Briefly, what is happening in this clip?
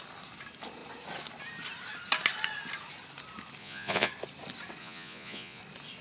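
Sharp clinks of a metal ladle against a metal cooking pot.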